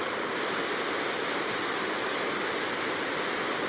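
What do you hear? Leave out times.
Steady rushing roar of a large, powerful two-tiered waterfall.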